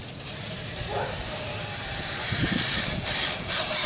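Brushless electric RC monster truck running over grass: motor and drivetrain noise with a hiss of wind or grass, a few knocks, getting louder toward the end.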